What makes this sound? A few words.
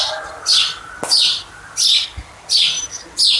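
bird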